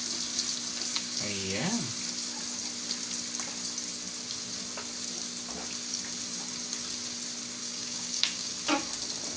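Diced potatoes, carrots and onion sizzling steadily in hot oil in a steel wok, with a few sharp clicks of a metal turner against the pan near the end.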